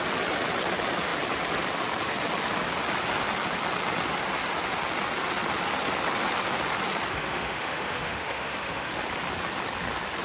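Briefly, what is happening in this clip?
Heavy rain falling steadily, heard from under a camp tarp, with rain pattering on the tarp and the surrounding grass.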